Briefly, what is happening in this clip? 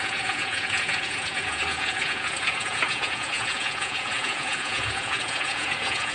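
Pork frying in a rice cooker pot, a steady sizzle.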